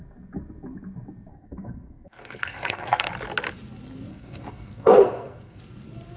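Milk pouring into a tall glass of iced espresso: a faint low crackling splash at first, becoming louder and hissier about two seconds in as the stream thins. A single sharp knock, the loudest sound, comes near five seconds in as the pour ends.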